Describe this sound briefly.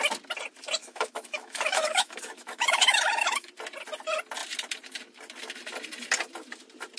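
Small clicks, taps and rattles of hands and tools stripping parts off around the carburettor of a Suzuki ATV.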